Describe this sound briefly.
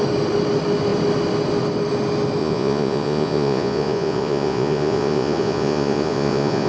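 Steady roar of an Airbus A320's jet engines and rushing air, heard inside the passenger cabin. A steady hum runs through it and drifts slightly lower in pitch over the half minute.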